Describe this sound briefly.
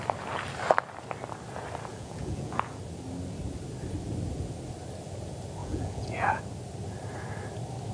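Footsteps crunching and swishing through tall dry grass and brush, in irregular steps.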